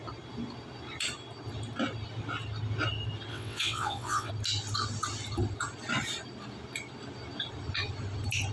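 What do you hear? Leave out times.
Close chewing and mouth sounds of someone eating rice and fried fish with their fingers, with scattered light clicks and taps of fingers and food against a plate, over a low steady hum.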